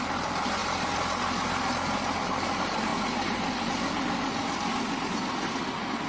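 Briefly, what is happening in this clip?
Engine of an old Fiat railcar running.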